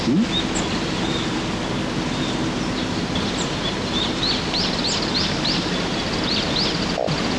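Birds chirping faintly with short, scattered calls, then two frog croaks near the end.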